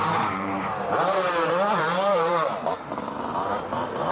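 Enduro motorcycle engine revving hard, its pitch rising and falling with quick throttle changes, easing off about three seconds in.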